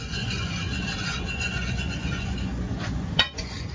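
Metal utensils clinking at a street-food stall: one sharp clink with a brief ring about three seconds in, over a steady low background noise.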